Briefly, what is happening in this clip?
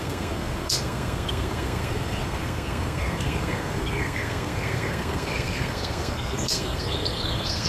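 Small birds chirping faintly: about eight sharp, very high chips scattered through, with short runs of quick descending twittering notes between them, over a soft steady hiss.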